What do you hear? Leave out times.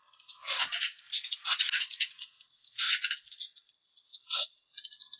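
A person slurping and chewing noodles: a string of short, hissy slurps at irregular intervals.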